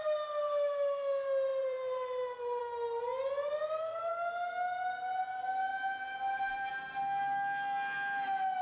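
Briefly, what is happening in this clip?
Federal Signal 2001-130 electromechanical outdoor warning siren sounding the attack signal: a loud wail that falls slowly.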